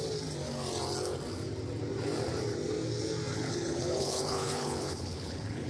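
Engine of a winged open-wheel dirt-track race car running at low speed, its note wavering up and down over a steady low rumble.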